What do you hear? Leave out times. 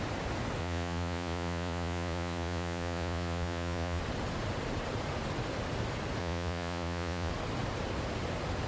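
Steady, loud rush of a mountain stream tumbling over rocks.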